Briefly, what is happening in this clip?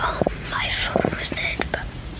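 A boy whispering faintly close to the microphone, with a few soft mouth clicks.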